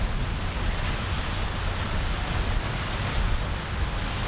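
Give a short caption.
Ocean waves breaking and surging in rough water, with wind rumbling heavily on the microphone. The sound is a steady wash with no clear engine note.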